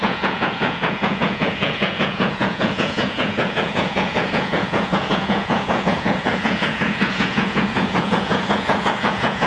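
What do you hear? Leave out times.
GWR Manor class 4-6-0 No. 7822 Foxcote Manor, a two-cylinder steam locomotive, working under steam with a short train, its exhaust beating in a quick, even rhythm.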